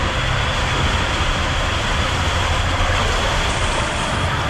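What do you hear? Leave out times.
Rider sliding down an enclosed plastic tube waterslide: rushing water and the body skimming the tube make a loud, steady rushing noise with a deep rumble throughout.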